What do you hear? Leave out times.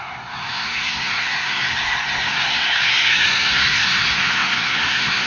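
GWR 9300 class 2-6-0 Mogul steam locomotive No. 9351 pulling away from a stand.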